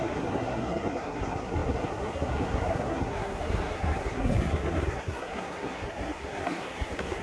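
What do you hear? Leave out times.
Ocean surf breaking and washing up a sandy beach, a steady rushing sound.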